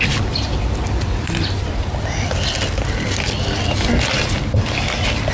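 Hands rubbing coarse salt and chili seasoning onto a whole raw tilapia: soft wet rubbing and scraping, with a couple of sharp ticks about four seconds in.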